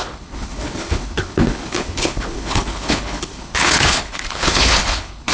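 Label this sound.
packing paper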